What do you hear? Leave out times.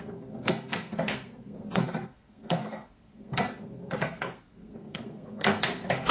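Homemade wooden pinball table in play: a series of irregular sharp wooden clacks and knocks as the flippers are worked and the ball strikes the flippers and bumpers, over the low rumble of the ball rolling on the plywood playfield.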